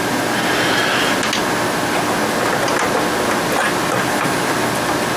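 A handful of faint, sharp clicks and ticks with a little light rustling, from hands handling the thin lamp wires and fitting a small panel-lamp bulb inside an open tuner chassis.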